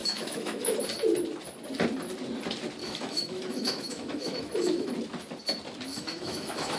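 A flock of domestic pigeons cooing over one another, low and wavering, with scattered sharp clicks, the loudest about a third of the way in and another near the end.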